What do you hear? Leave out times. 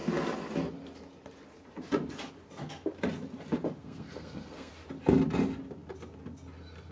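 Steel coil springs on jute chair webbing being lashed with twine by hand.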